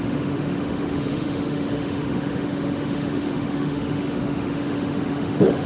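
Cabin noise of a Kawasaki Heavy Industries & Nippon Sharyo C751B metro train slowing to a stop at a platform: steady running noise with a constant hum, and a single knock near the end.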